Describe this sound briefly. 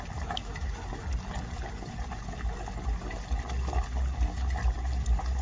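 Liquid running and gurgling.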